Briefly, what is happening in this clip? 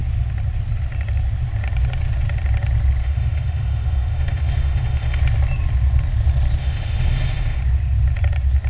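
Steady low rumble of a car driving along a road.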